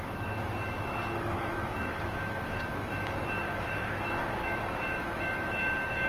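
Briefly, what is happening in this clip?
Approaching diesel-hauled freight train, still some distance off: a steady low rumble with several thin high tones held over it.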